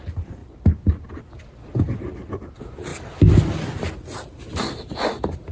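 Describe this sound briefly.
Small scraping and tapping sounds as wood glue is squeezed onto mitered pine frame pieces on a workbench and the pieces are handled.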